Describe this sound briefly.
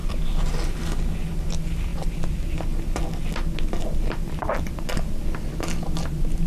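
Close-miked chewing of a soft strawberry-cream and red-bean bun, with many wet mouth clicks and smacks.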